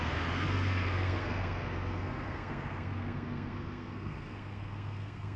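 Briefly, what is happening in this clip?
Road traffic on a city street.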